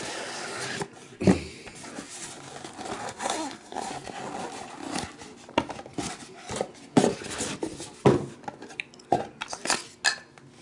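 Box packaging tearing and crinkling as a trading card box is opened, then a foam insert scraping out of the cardboard box and a clear plastic card case being handled and opened, with several sharp plastic clicks and taps.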